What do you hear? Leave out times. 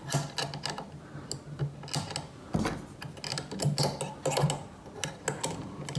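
Light, irregular clicks and taps of steel tweezers and a small tool against the brass plate and parts of a Breguet clock movement, as the escapement anchor is fitted into place.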